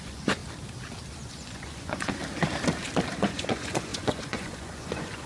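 Quick footsteps on asphalt, a run of about ten sharp taps at roughly four a second lasting a couple of seconds, with a single tap before them.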